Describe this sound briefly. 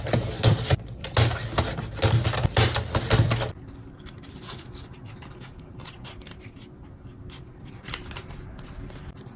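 Paper being cut on a sliding paper trimmer.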